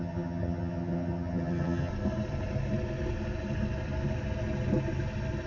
hagen, replacement train - old school train toilet
sound of a toilet cabin in an older IC train. it discharges directly into the trackbed, newer trains have closed tanks.
Deutschland, 29 November 2010